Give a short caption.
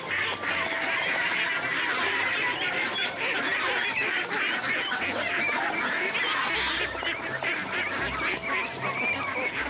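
A large flock of Itik Pinas breeder ducks quacking and chattering, with many calls overlapping at once without a break.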